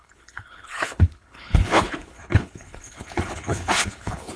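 A dog licking and nuzzling a cat's fur: rustling and wet licks with irregular soft thumps, the loudest about one and two seconds in.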